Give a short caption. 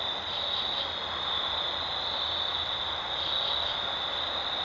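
Steady chorus of night-singing insects, a continuous high-pitched trill that wavers slightly, over a constant background hiss.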